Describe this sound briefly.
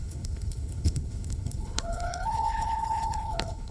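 Wood fire crackling in a small twig stove, with scattered sharp pops.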